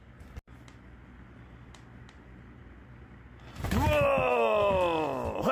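A serval cat giving one long, loud meowing call that falls steadily in pitch, lasting about two seconds, starting a little past halfway through. Before it there are only faint room sounds with a few light ticks.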